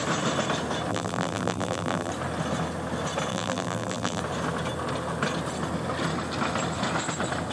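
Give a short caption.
Mahindra 575 DI tractor's four-cylinder diesel engine running steadily under load while driving a rotavator, whose spinning blades churn through soil and cane trash with a continuous rattling clatter.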